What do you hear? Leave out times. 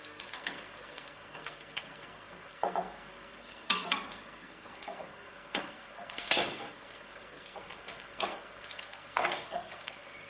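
Steering-gear housing cover being handled and fitted by hand over the chain and sprocket: scattered light clicks, taps and knocks at irregular intervals.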